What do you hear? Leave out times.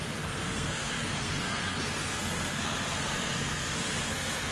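Diesel engine and hydraulics of a Manitou MRT2145 rotating telehandler running as the boom is raised: a steady low drone.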